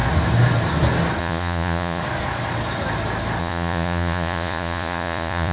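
Vintage American fire truck's engine running at a steady low idle, revved up briefly about half a second in and again near the end.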